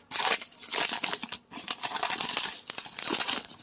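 Plastic mailer bag crinkling and rustling in irregular bursts as it is handled and pulled open.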